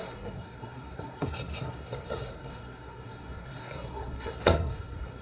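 Light scrapes, taps and clinks of a cleaver and fingers pushing chopped chili off a plastic cutting board into a ceramic bowl, then one loud knock about four and a half seconds in as the cleaver is laid flat on the board.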